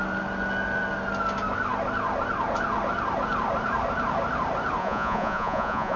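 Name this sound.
siren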